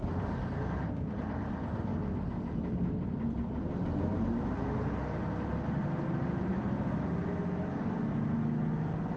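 A large vehicle's engine running continuously, its pitch slowly rising and falling.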